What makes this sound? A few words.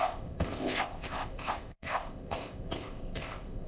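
spatula stirring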